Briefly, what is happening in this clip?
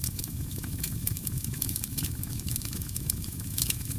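Wood fire burning, with many irregular sharp crackles and pops over a loud, steady low rumble.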